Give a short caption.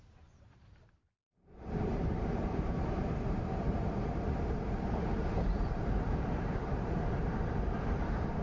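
Steady road and engine noise inside the cab of a Dodge Power Wagon pickup truck cruising at highway speed.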